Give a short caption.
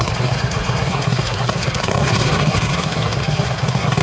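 2007 Harley-Davidson Sportster's V-twin engine idling through its chrome muffler, blipped several times with short revs.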